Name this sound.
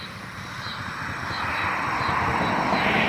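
engine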